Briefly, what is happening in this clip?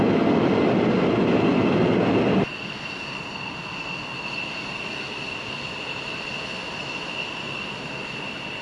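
A few sharp clicks.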